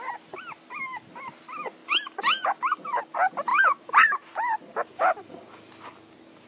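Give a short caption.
Young puppies whimpering and crying for their mother.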